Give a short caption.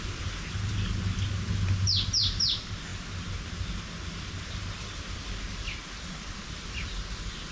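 Small bird calling with short downward-sliding chirps.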